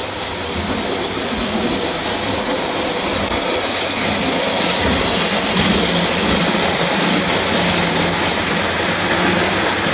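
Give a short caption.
Prewar Lionel O gauge electric locomotive and tinplate freight cars running on three-rail track, a steady rumble and clatter of wheels and motor.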